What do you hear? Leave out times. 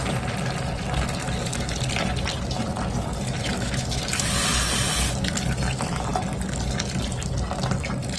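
Vegetable broth and water poured from a kettle into an enamelled cast-iron pot of chopped vegetables: a steady splashing fill.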